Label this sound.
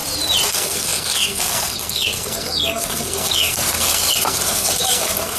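bird, foil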